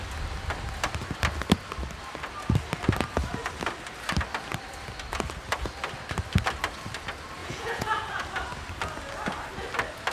raindrops, walkers, talks, percussive sound from the microphone bag
Sollefteå, Sweden, 18 July 2011